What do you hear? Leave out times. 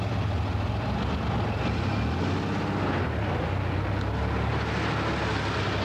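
A sports car's engine running as the open-top car drives along the road, with steady road and wind noise; the low engine note shifts in pitch a few times.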